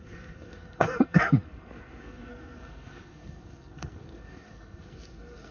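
Honeybees humming faintly in an opened hive's upper honey super, a low steady buzz. A short vocal sound from a man breaks in about a second in.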